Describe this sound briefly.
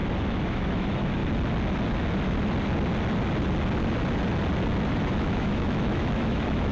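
Loud, steady rush of airflow over a small camera mounted on a radio-controlled EUROS thermal glider model in flight, with a low hum that wavers slightly in pitch.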